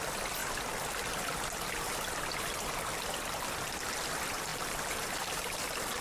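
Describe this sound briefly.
Small mountain creek running steadily, a continuous rushing trickle of water.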